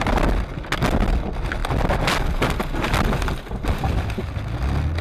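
A car crashing and tumbling off the road into snow: repeated bangs and crunching of the bodywork and windscreen glass, with snow and debris scraping over the car. Near the end a steady low drone sets in.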